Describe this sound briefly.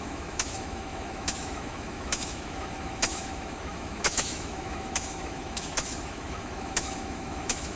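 A CC206 diesel-electric locomotive heading a passenger train, engine running as it pulls slowly away.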